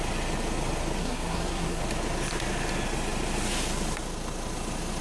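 Car engine idling, heard from inside the cabin as a steady low hum, with a few light clicks about two and a half and four seconds in.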